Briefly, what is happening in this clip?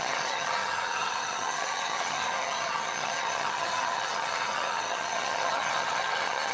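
Hand-held electric dryer blowing steadily on the canvas, a constant hiss with a steady motor whine, drying fresh acrylic paint.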